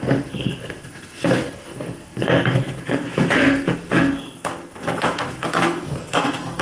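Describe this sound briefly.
Hard plastic parts of a cereal and legume dispenser knocking and clicking as they are fitted back together, in quick irregular taps with a few louder knocks.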